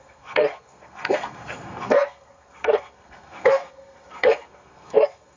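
A dog barking over and over in an even rhythm, about nine barks, one roughly every three-quarters of a second.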